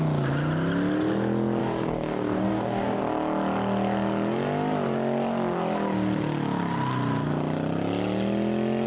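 Hot rod roadster's engine revving up and down during a burnout, its pitch climbing and dropping several times. Only one rear tyre spins, because the car has no locked rear axle.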